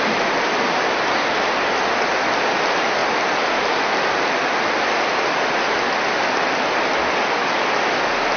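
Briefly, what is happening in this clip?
Audience applauding: dense, steady clapping that holds an even level throughout.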